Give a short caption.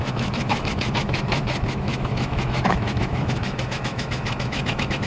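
R22 split air conditioner running with a steady mechanical hum while refrigerant is being charged into the empty system.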